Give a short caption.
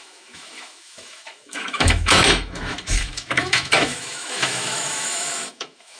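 Footsteps and soft knocks.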